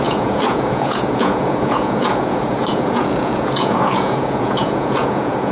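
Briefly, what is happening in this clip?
Close-miked eating of ramen noodles.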